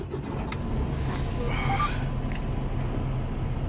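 Detroit DD15 inline-six diesel of a Freightliner Cascadia truck starting up, heard from inside the cab: the engine catches at the start, builds over about a second, then settles into a steady idle.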